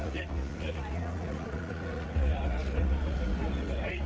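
Indistinct voices of people talking over a steady low rumble, with two short low thumps about two and a half and three seconds in.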